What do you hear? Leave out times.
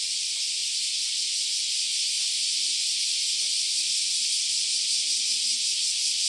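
Dense chorus of many cicadas singing at once: a loud, steady, high-pitched shrill hiss with a fine rapid pulse running through it.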